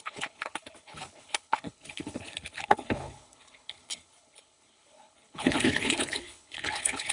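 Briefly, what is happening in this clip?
Wet berry pulp being crushed by hand inside a cloth, with scattered short wet crackles and rustles.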